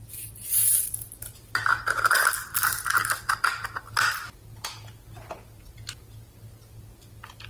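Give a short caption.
Small plastic toy containers handled and opened by hand: scattered clicks, taps and plastic crinkling.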